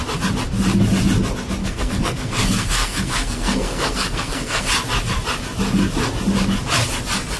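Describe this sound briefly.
A baren rubbed in quick, even strokes over the back of printing paper laid on an inked lino block: a faint, dry, scratchy rubbing as the ink is transferred to the paper.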